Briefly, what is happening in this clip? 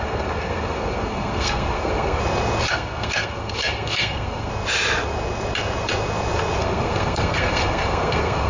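Metal gasket scraper scraping old gasket material off the aluminium crankcase mating surface of a Briggs & Stratton OHV Intek engine.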